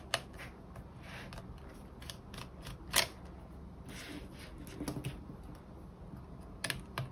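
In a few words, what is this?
plastic housing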